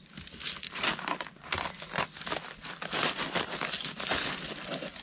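Cooked crab being broken apart by hand: irregular crackles and snaps of shell as it is cracked and picked for meat.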